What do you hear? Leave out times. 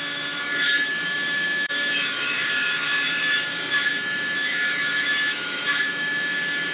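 Table saw running steadily while its blade cuts a wooden board in repeated passes to nibble out a notch.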